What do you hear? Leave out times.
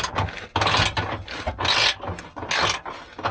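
Replacement spare tire carrier winch on a Land Rover LR4/LR3 being cranked by hand. Its mechanism clicks in a rapid, uneven run of strokes as it winds the cable in and draws the spare tire up.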